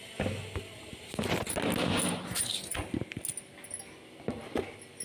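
Handling clatter: a dense run of clicks, rattles and knocks for about three seconds, loudest about halfway through that run, then a few single knocks, as a handheld phone is picked up and repositioned against kitchen surfaces and steel utensils.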